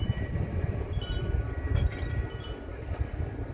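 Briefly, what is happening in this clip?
Wind chimes ringing: several high, overlapping tones that linger and fade, over a low wind rumble on the microphone.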